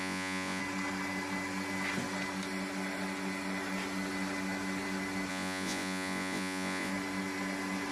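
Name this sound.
metal lathe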